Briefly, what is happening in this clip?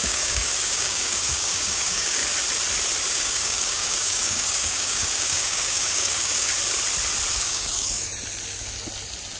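Garden hose nozzle spraying a steady jet of water onto grass.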